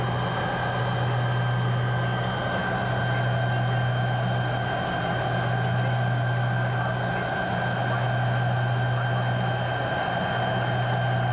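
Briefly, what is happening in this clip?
Tupolev Tu-134B-3's two rear-mounted Soloviev D-30 turbofans heard from inside the cabin at low power on the ground: a steady low drone that throbs in a slow, even rhythm, with a thin high whine on top.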